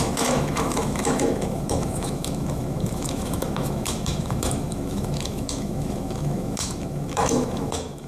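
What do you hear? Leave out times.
Lego plastic pieces being handled and pressed together on a wooden tabletop: irregular small clicks and clatter as tracks are fitted over the wheels of a small tracked chassis.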